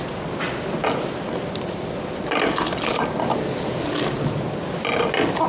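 Scattered light knocks and clinks against a stainless steel pot as shallots and mushrooms are dropped in by hand on top of a braised beef stew.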